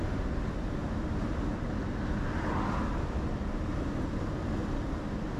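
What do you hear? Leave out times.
Mercedes-Benz Actros L truck driving at road speed: a steady drone of engine, tyre and wind noise, with a few brief swells of higher noise.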